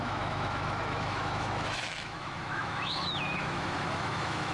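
Fire engine's motor running steadily, cutting off abruptly about two seconds in. A steady hiss follows, with one short high-pitched rising-and-falling call about a second later.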